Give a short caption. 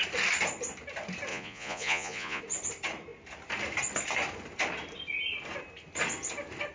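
Common myna flapping its wings and shuffling on a concrete ledge.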